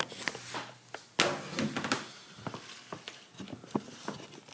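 Handling noise as a camera is moved and set in place close over a sheet of aluminum. There is a sharp knock at the start and another about one and a half seconds in, then scattered lighter clicks and rubs.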